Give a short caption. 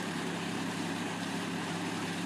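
Pickup truck engine running steadily at one constant speed, a low, even drone without revving.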